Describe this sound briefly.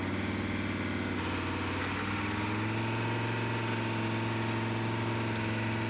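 GAZ-69 off-road special's engine working at low speed as the truck crawls over rough forest ground.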